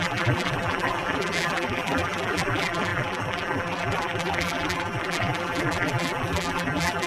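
Steady rain from the outer edge of a typhoon, falling as an even hiss with no let-up.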